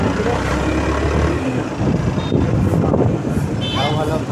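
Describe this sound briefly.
People talking over the steady running and road noise of a moving vehicle.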